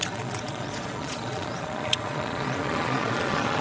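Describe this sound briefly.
A passing vehicle.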